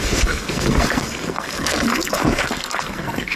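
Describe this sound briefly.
Handling noise: a jacket sleeve and gloved hand rubbing and knocking against a body-worn camera's microphone while the angler works a baitcasting rod and reel, making irregular rustles and sharp knocks.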